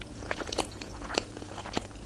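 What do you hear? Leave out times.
Close-miked chewing of a sushi roll.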